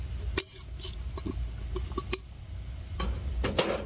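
Glass jar candles being handled: a few sharp clicks and small glassy clinks as the jar and its lid are set down and picked up, then a stretch of rustling near the end, over a low steady rumble.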